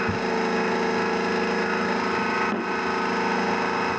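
12-volt electric car jack's motor running steadily as the jack lowers, with a single click about two and a half seconds in.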